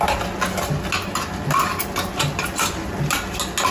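Irregular light clicks and taps of kitchen utensils, a spoon and steel vessels being handled, several a second.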